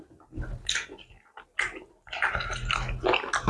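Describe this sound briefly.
Wet mouth sounds of eating pounded yam with slimy ogbono soup: irregular smacking, slurping and chewing noises.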